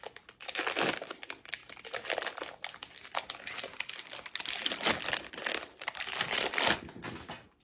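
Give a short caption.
Tokidoki blind-box packaging being opened by hand: the wrapper crinkles and tears in irregular bursts of rustling, with a couple of brief pauses.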